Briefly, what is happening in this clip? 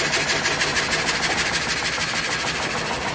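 Old vertical frame saw (gang saw) running and sawing a log, its blade frame moving up and down in a fast, even rhythm with a steady rasping hiss, while ribbed feed rollers push the log through.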